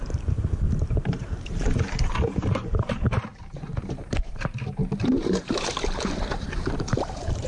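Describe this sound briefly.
Water splashing and sloshing around a wader's legs and a plastic bucket as someone wades through a shallow stream, with many small knocks and a low rumble of the camera moving with the body.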